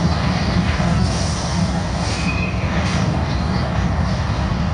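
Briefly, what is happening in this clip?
Manifest freight train rolling past: a steady low rumble of tank cars and hoppers on the rails, with scattered clanks and a few brief high wheel squeals.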